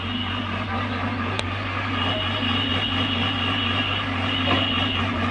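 Hyundai compact hydraulic excavator's diesel engine running steadily while digging, with a high whine that comes and goes.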